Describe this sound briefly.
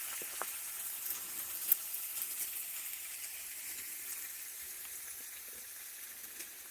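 Diced food frying in a pan on a camp stove: a soft hiss.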